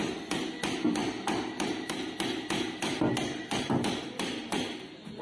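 Steel hammering on the rusty rear leaf-spring mounting of a car: a steady run of sharp metal-on-metal blows, about three or four a second, knocking the spring and axle free, stopping shortly before the end.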